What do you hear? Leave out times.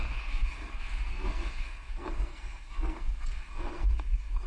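Wind buffeting the camera microphone over a Santa Cruz Nomad mountain bike rattling down a dirt trail at race speed.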